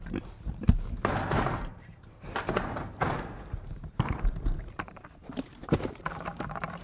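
A plastic bucket of food scraps knocking against the wooden and metal rails of a pig pen as it is tipped out, with thunks and rough rustling as the scraps spill into the pigs' feed pan.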